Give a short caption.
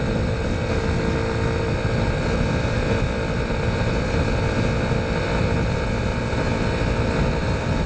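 Motorcycle cruising at a steady road speed, its engine note held level under a dense low rumble of wind and road noise.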